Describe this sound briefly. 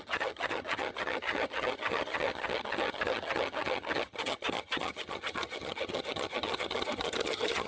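Hand saw cutting through a fallen log with quick, even back-and-forth strokes.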